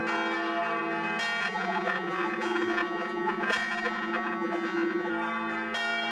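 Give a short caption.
Church tower bells ringing a continuous peal, rung by hand by ringers in the belfry: several bells sound together.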